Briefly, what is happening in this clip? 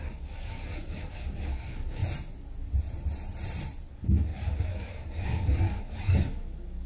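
A cloth rubbing and wiping over a wooden wardrobe.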